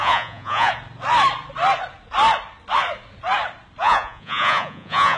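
A repeated voiced cry, chanted in an even rhythm of about two calls a second. Each call rises and then falls in pitch, like several voices shouting in unison. A faint low hum runs underneath.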